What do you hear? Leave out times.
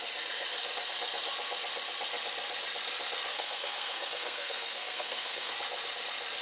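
Bench belt sander running, its abrasive belt grinding the face of a very hard steel hammer head.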